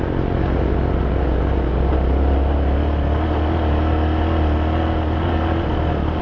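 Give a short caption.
Honda XR250 Baja's single-cylinder four-stroke engine running steadily at a constant throttle as the bike rides along, heard from the bike's own mounted camera.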